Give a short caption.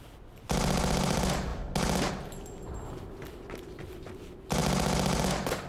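Submachine gun firing in rapid automatic bursts.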